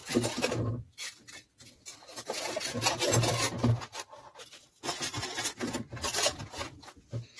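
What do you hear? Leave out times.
Polystyrene foam pieces rubbing and scraping against a 3D-printed plastic hull as they are pressed in by hand, with light knocks of the hull being handled. Faint and on and off.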